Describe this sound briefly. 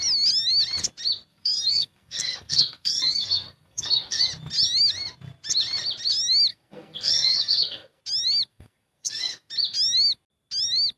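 Sunbirds calling excitedly, the sogon (sogok ontong) and konin (kolibri ninja) calls of a bird-lure recording: rapid bursts of short, high, rising-and-falling chirps, repeated over and over with brief pauses.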